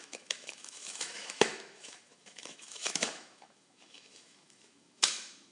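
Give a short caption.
Cardboard being torn and crumpled by hand in a run of rips and crinkles.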